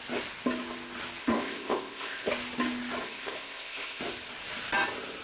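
Spices and masala sizzling as they fry in oil in a metal kadhai, while a metal spoon stirs, scrapes and knocks against the pan. Some knocks leave the pan ringing briefly, and there is one sharp knock near the end.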